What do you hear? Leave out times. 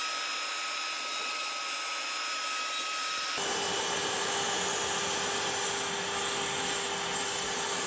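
Spindle of a home-built CNC router running.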